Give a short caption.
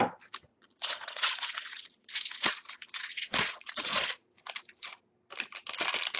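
Clear plastic wrapping on a sealed pack of baseball cards crinkling and tearing as it is pulled open by hand, in irregular bursts of rustling with a few sharp clicks.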